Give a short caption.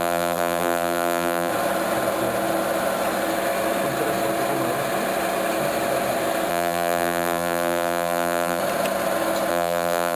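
Metal lathe running at a steady pitch with several tones held constant, its grooving tool cutting a thread relief groove into the spinning metal bar.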